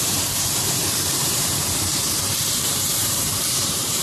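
Beef steak sizzling steadily on a hot ridged grill pan, just turned over to sear its second side.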